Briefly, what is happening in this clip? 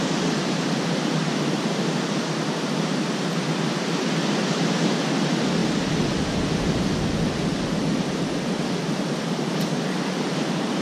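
Steady rushing outdoor noise with no distinct events.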